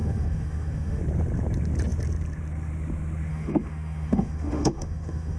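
Steady low drone of a nearby boat engine carrying over the water, with a few sharp knocks about three and a half and four and a half seconds in.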